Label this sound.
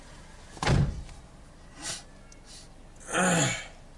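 car door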